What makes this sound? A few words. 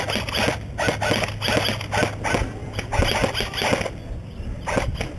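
airsoft gun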